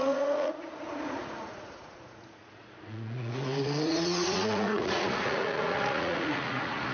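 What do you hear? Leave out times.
Monstaka GT800-tuned Nissan GT-R R35's twin-turbo V6 accelerating hard.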